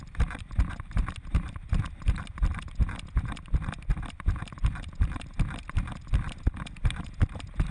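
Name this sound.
running dog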